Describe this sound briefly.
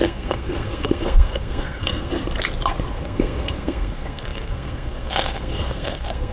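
Crisp rolled wafer sticks with a cream filling bitten and chewed close to the microphone: irregular small crunches.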